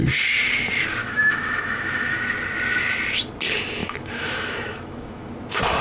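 A man whistles one long note: a breathy rush, then a pitch that dips slightly and holds for about three seconds. A sharp click follows.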